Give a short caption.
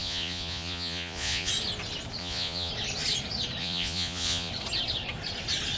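Many small birds chirping and twittering at once, a dense chorus of short calls over a low background rumble.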